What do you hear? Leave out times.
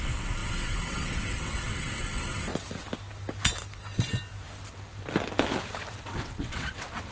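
Firewood being split with a hatchet on a stump chopping block: repeated sharp chops and the wood cracking apart.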